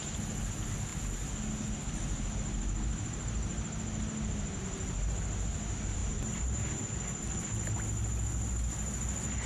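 Steady, high-pitched, unbroken chorus of insects in the reeds, over a low rumble.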